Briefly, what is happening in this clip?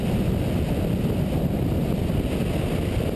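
Steady wind rush on the microphone of a Yamaha MT-09 Tracer motorcycle riding at highway speed, with the bike's engine running underneath.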